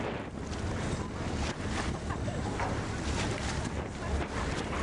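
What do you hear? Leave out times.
Wind buffeting the microphone over open sea, with water sloshing in a steady, gusty rush.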